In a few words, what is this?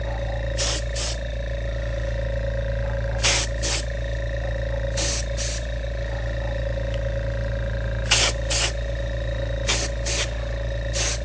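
spray gun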